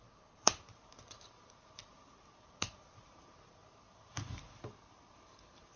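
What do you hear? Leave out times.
Plastic K'nex rods and connectors clicking and snapping together as they are fitted by hand: scattered faint clicks.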